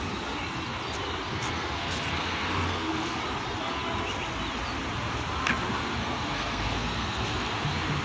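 Steady road-traffic rumble from double-decker buses and other vehicles crossing the road bridge, with a brief click about six seconds in.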